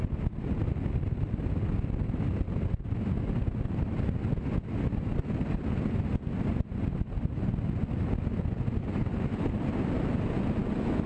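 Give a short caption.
Ranger bass boat running on its outboard motor: a steady rush of wind buffeting the microphone, with the low drone of the engine and hull underneath.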